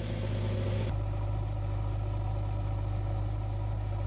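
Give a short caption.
Diesel engines of a JCB 3DX backhoe loader and farm tractors running steadily, with the engine note shifting abruptly a few times.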